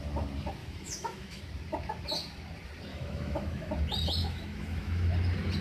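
Baby lovebird chick giving short, high chirps about four times, some falling in pitch, while being spoon-fed a soft food paste, with faint clicks and smacks as it takes food from the spoon.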